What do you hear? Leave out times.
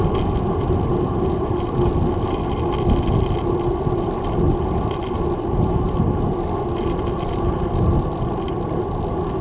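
Mountain bike rolling along a paved trail, heard through a handlebar-mounted GoPro Hero 2.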